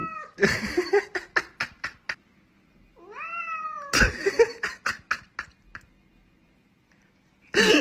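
Domestic cat meowing twice, each meow rising then falling in pitch. Each meow is followed by a quick run of sharp clicking pulses, and another burst of clicks comes near the end.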